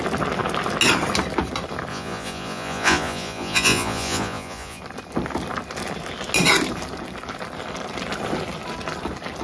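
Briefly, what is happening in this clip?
Broth simmering in a metal wok on a gas burner, bubbling steadily.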